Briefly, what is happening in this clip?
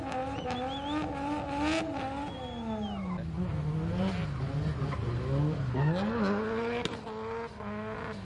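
Drift car's engine revving hard and holding high revs through a long slide, with the tyres squealing.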